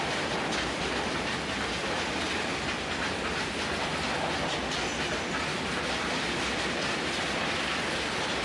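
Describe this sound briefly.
A train passing close by at a steady, loud level. The sound cuts in suddenly.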